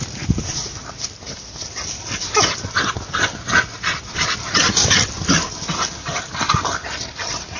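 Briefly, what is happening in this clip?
A Brittany spaniel puppy and another young dog play-fighting.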